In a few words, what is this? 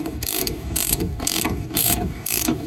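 ratchet wrench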